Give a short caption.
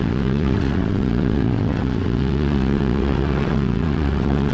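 Can-Am Maverick side-by-side's engine running under changing throttle.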